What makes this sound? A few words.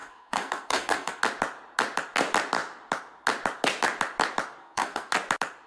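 clapping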